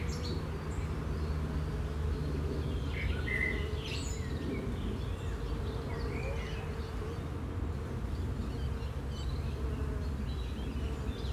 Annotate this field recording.
An einem Rapsfeld an einem milden Frühlingsspätnachmittag. Der Klang von Bienen in den Rapsblüten, das Zwitschern von Vögeln und ein Flugzeugüberflug. At a canola field on a mild late spring afternoon. The sound of bees inside the canola blossoms, the tweet of birds and a plane crossing the sky. Projekt - Stadtklang//: Hörorte - topographic field recordings and social ambiences